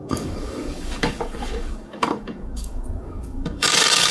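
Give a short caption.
T9 Torx screwdriver clicking and tapping against screws and hard plastic while undoing the inner brew nozzle of a Philips coffee machine, a run of irregular small clicks.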